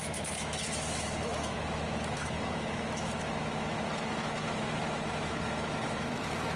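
Bobcat skid-steer loader's diesel engine running steadily at a constant speed, with a planer attachment on its front.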